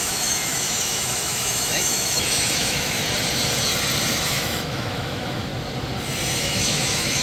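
Neycraft centrifugal spin casting machine whirling its arm and rebuilt steel flask receiver at speed in the bowl, a steady mechanical whir with a rubbing, squealing edge, as the molten metal is spun into the flask.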